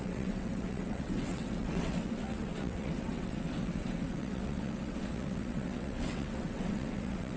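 Inside a LiAZ 5292.21 low-floor city bus under way: the steady drone of its diesel engine mixed with road and tyre noise, with a constant low hum.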